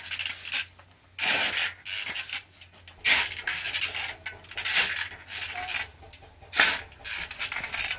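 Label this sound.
shovel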